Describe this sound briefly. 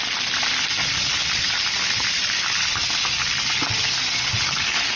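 Chicken pieces, raw chicken among them, frying in hot oil in a wok: a steady sizzle with many small crackling pops.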